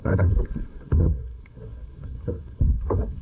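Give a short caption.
Irregular thumps and knocks against a fishing kayak's hull and gear as a small fish is swung aboard and handled, over a steady low rumble of wind buffeting the microphone.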